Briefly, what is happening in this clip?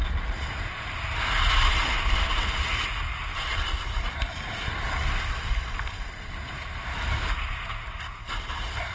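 Snowboard sliding and carving down a snow slope, the hiss of the board on snow swelling and fading with each turn, over a low rumble of wind on a helmet-mounted camera's microphone.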